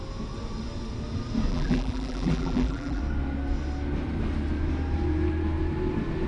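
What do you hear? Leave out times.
Tobu 10000 series field-chopper-controlled electric train heard from inside the passenger car as it accelerates. The traction motor and gear whine rises steadily in pitch over the rumble of the wheels on the rails, which grows slowly louder.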